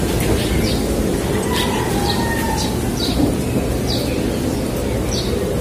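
A small bird chirping: short, high notes that each drop quickly in pitch, repeating about twice a second, over a steady low background rumble.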